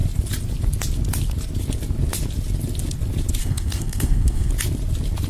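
Wood fire crackling in a fireplace: irregular sharp pops and snaps, several of them louder, over a steady low rumble.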